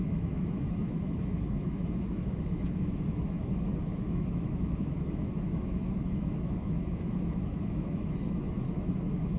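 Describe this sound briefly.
Steady low cabin rumble of an Airbus A321 taxiing, its engines running at idle, heard from a seat over the wing.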